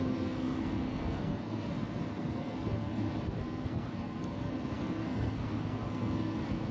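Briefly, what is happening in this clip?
Cobia 350 center console boat running at speed on its outboard engines: a steady engine drone under the rush of water and wind.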